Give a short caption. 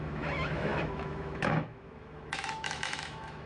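Plastic top cover of a disassembled induction cooker being handled and laid down on a wooden workbench.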